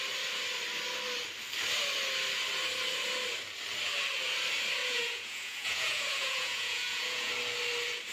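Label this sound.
power drill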